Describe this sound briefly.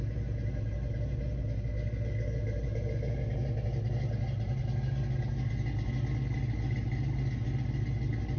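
1970 Ford Mustang Mach 1's 351 Cleveland V8, converted to a four-barrel carburettor, idling steadily, heard close at the exhaust tips.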